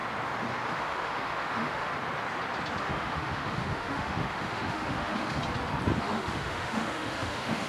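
Steady rushing and rumbling noise on the SlingShot ride capsule's on-board microphone as the capsule sways on its cables and is lowered back toward the ground, with a brief knock about five and a half seconds in.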